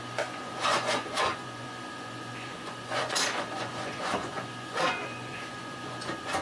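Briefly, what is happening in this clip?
Metal case of an Astron SS-30M power supply being handled and fitted back over its chassis: irregular clicks, knocks and rattles of sheet metal, with a few sharper knocks.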